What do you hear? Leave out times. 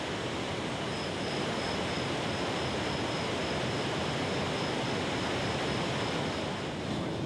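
Steady rushing of floodwater over a monsoon-swollen waterfall.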